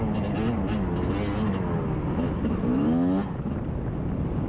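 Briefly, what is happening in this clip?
TM 250 dirt bike engine running hard on a motocross lap, heard from on the bike.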